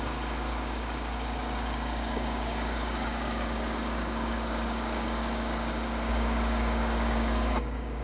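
Steady engine hum with a low drone and a held tone underneath. About six and a half seconds in it grows louder, then drops off abruptly about a second and a half later.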